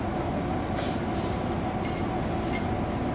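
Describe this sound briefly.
Steady low hum with a couple of faint taps of a spoon stirring split mung beans in a steel pot.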